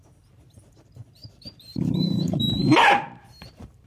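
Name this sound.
dog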